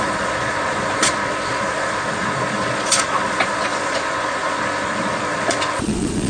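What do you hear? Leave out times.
Plastic sewing clips snapping onto thin leather shoe pieces, a handful of short sharp clicks with handling of the leather between them, over a steady faint hum.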